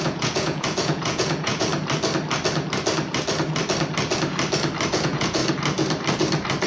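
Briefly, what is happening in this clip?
Homemade twin solenoid engine running: a fast, even clacking as the solenoids fire and the pistons and linkage knock, over a steady hum.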